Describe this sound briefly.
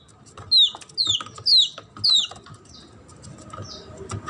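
Red junglefowl chick giving its distress peeps.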